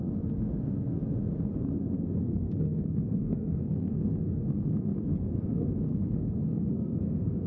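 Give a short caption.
Airbus A320 cabin noise heard from a window seat over the wing: a steady engine rumble with a faint high whine as the jet taxis onto the runway.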